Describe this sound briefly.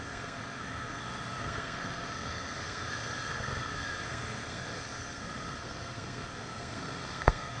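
Steady running noise of a towbarless pushback tug moving an Airbus A350-900 on the ramp: an even hiss with faint high tones held steady throughout, and a few short sharp clicks scattered through it.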